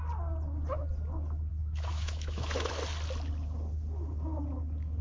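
A hooked fish splashing and thrashing at the water's surface while being played on a rod, a burst of about a second and a half starting about two seconds in, over a steady low rumble.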